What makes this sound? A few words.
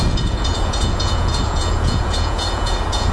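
crossing bell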